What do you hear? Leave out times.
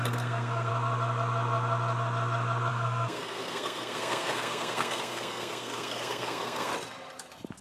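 Electric motor of a workshop machine tool running with a steady hum while small metal parts are machined.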